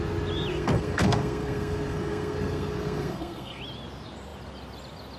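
Two doors of a Land Rover Defender slamming shut about a third of a second apart, over a low steady hum that fades out about three seconds in. A bird chirps briefly a couple of times.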